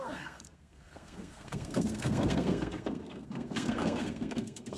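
Clattering and rustling of gear being rummaged through in a boat's storage compartment, a dense run of quick knocks and scrapes starting about two seconds in.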